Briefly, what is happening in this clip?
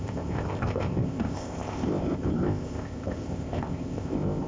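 Water slapping and lapping against the hull of a small moored boat in a swell, in irregular surges, with wind on the microphone.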